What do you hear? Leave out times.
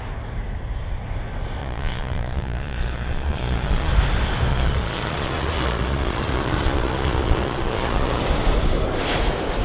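A passenger aircraft's engines passing at an airport.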